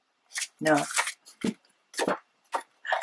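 Sheets of scrapbook paper being handled and folded, making a few short, separate rustles.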